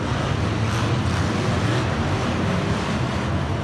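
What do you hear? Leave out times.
Several monster trucks' supercharged V8 engines running together as the trucks drive warm-up laps on a dirt arena floor. The engines rise and fall in pitch as they rev, several times over.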